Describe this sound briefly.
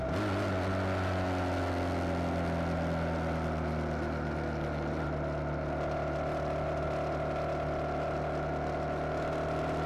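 RPS Hawk 250 motorcycle's single-cylinder four-stroke engine running at road speed through a de-catted CRF230 exhaust, heard from the handlebar with wind rush.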